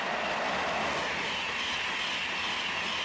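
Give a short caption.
Virgin East Coast express passenger train passing at speed along the platform, its rushing wheel and air noise building up and holding loud.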